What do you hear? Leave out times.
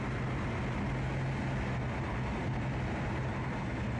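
Infiniti G35 coupe's V6 engine running at a steady high highway speed, heard from inside the cabin over loud road and wind noise.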